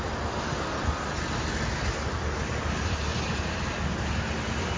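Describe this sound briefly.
Outdoor ambience of wind buffeting the microphone over a steady low rumble, with a faint hiss above. The sound is unbroken.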